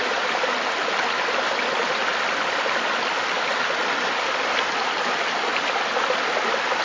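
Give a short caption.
Shallow stream running low, trickling and splashing over moss-covered limestone tufa terraces (sinter steps) in a steady, even water sound.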